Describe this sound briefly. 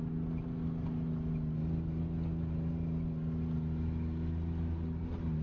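Vehicle engine running under load, heard from inside the cab while driving on an unpaved gravel road.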